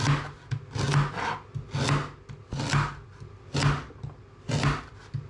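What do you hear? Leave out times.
Large kitchen knife chopping a carrot into rounds on a plastic chopping board.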